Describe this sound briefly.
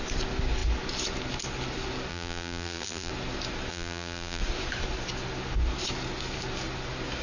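Trading cards and foil packs being handled on a table: scattered light clicks and rustles with a few dull knocks, over a steady low hum.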